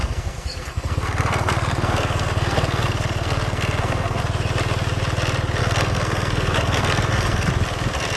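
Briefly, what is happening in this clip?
Small motorcycle engine running steadily while riding.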